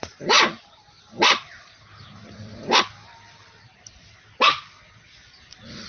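Puppies barking: four short, separate barks, spaced a second or more apart.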